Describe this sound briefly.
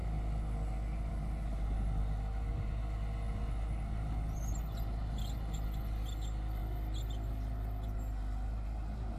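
Tata Hitachi Super+ crawler excavator's diesel engine running steadily under load as it digs and swings.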